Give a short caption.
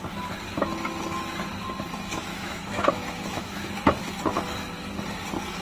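Hand-crank plastic spiralizer cutting a carrot into spiral ribbons: a run of small clicks and knocks from the blade and crank.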